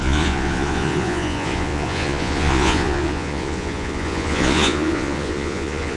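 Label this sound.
forklift engine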